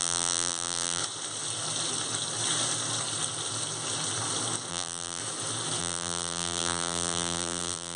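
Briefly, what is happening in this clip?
Prawns sizzling in hot oil in a kadai, starting suddenly as they go into the pan and going on steadily as they are lightly fried.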